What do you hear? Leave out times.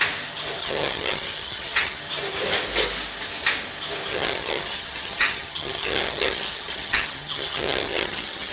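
Multihead granule weighing machine running on small monosodium glutamate granules.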